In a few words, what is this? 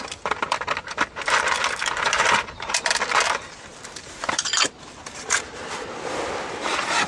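coffee grinder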